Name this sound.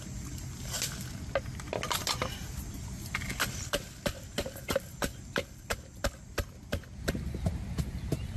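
knocking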